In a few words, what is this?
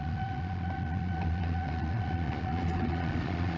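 locomotive horn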